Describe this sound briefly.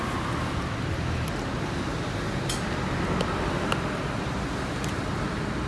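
Steady low rumble of motor traffic, with faint scattered clicks and ticks over it.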